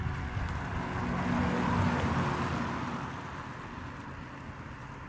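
Hyundai IONIQ Electric passing at 15 mph on a wet road with its Virtual Engine Sound System on: a low drone from the VESS speaker over the hiss of tyres on wet tarmac, growing louder to a peak about one and a half seconds in, then fading as the car moves away.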